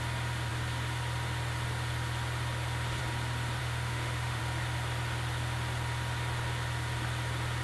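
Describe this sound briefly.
Steady low hum with an even hiss underneath, unchanging throughout.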